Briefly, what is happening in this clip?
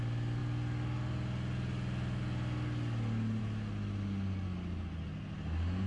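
Cummins 12-valve inline-six diesel held at about 2,000 RPM to break in a new 188/220 flat-tappet camshaft, running loud and steady, heard from the cab.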